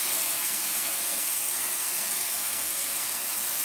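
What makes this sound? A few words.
sizzling chicken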